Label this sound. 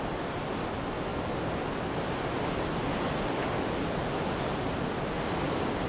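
wind and water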